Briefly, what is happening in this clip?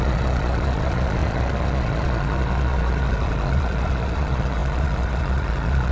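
Diesel engine of a 1996 Mack CH600 truck idling steadily, a low, even rumble.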